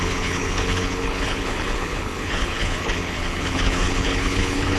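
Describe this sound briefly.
Motorcycle engine running under way with wind rush, heard from the rider's seat.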